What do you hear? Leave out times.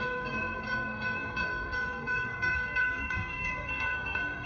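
Railroad grade-crossing warning bell ringing steadily without a break, a bright high ringing that stays at the same pitch throughout.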